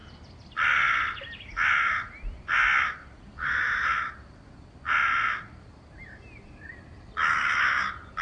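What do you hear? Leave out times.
Crows cawing: a long, loud series of repeated caws in runs.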